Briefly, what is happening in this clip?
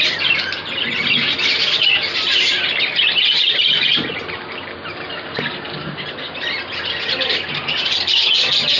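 A colony of budgerigars chattering all at once, a dense mass of overlapping chirps and squawks.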